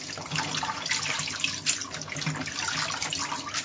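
Kitchen tap running into a stainless steel sink, the water splashing unevenly over shrimp heads and shells being rinsed in a mesh strainer.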